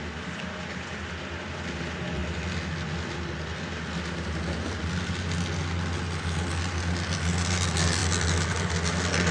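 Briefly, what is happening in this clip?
A model train approaches.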